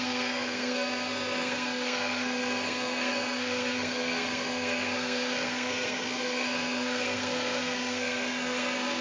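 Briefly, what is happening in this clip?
CNC milling machine spindle running at steady high speed while a thread-milling cutter works in a hole in an aluminium block. A constant motor whine with a faint even pulsing.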